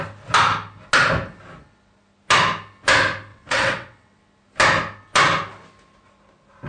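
Hammer blows driving a glued oak batten into the tight sliding dovetail groove of an oak cutting board: eight sharp knocks on wood in groups of three, three and two, then a faint knock near the end. The batten is stiff to drive because the board's wood is under tension.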